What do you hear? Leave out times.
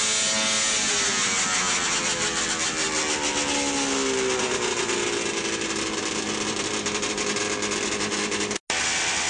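Racing snowmobile engines revving loudly, the pitch climbing and falling.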